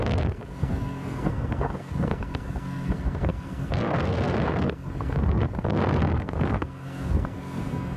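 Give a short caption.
Outboard motor running steadily at planing speed, heard from aboard the boat, with wind buffeting the microphone in irregular gusts.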